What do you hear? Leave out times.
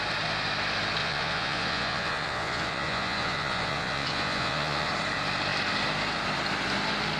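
John Deere 5060E tractor's three-cylinder turbocharged diesel engine working steadily under load while driving a rotavator through the soil, growing steadily louder as the tractor comes closer.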